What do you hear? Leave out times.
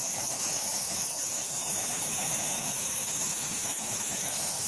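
Gas torch flame hissing steadily as it heats the clamped cast-iron body of a bent Record 010 bench rebate plane, to set the body straight against the bar it is clamped to.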